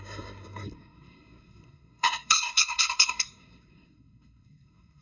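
Plush squeaky toy squeaking rapidly, about eight high squeaks in a little over a second, as a puppy tugs on it. A brief scuffle is heard in the first second.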